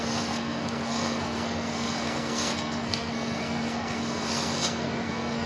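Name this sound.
machinery hum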